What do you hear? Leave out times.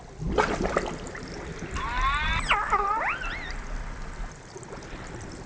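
Killer whale calling underwater.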